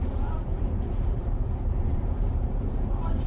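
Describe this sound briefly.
Steady low engine and road rumble inside a city bus cruising along a highway, with faint voices now and then.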